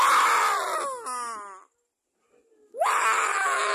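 A boy screaming twice. The first scream falls in pitch over nearly two seconds, and after a short silence a second loud scream starts about three seconds in.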